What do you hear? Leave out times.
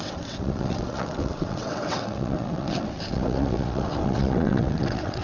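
Skateboard wheels rolling over a paved road with wind on the microphone.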